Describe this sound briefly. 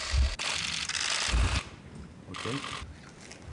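Press cameras' shutters clicking in quick runs, with rustling and shuffling in the room.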